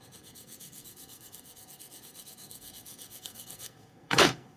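A small Fischkopp 1/32 Merlin camshaft part being rubbed back and forth on a sanding stick, at about six quick, hissy strokes a second, to take a little more off its front end so it sits further forward. One short, louder noise comes near the end.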